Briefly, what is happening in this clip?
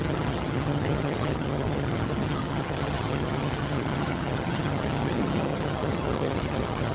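Motor yachts running past on the water: a low engine drone and the wash of their wakes under steady wind rumble on the microphone.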